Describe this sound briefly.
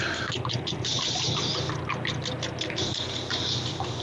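A fork whisking raw eggs in a small bowl: quick, faint, irregular taps and scrapes.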